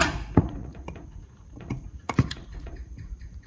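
Small handling sounds: a few sharp clicks and taps of small hard parts, with a brief scraping rustle just under half a second in.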